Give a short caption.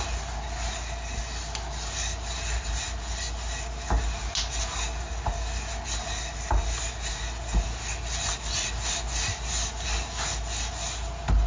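Wooden rolling pin rolling out pizza dough on a wooden board: a soft, steady rubbing, with an occasional light knock.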